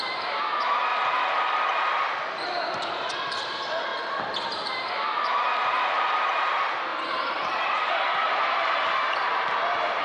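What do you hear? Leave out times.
Basketball game sound in a large gym: a ball dribbling on the hardwood court, with voices calling out.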